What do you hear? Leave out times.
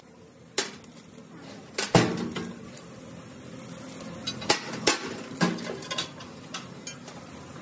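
Hammer blows on steel parts: short clusters of sharp metallic strikes.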